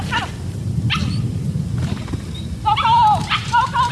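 A dog giving a string of high-pitched excited barks and yips while running an agility course: a few near the start, a sharp one about a second in, and a quicker run of wavering yips near the end.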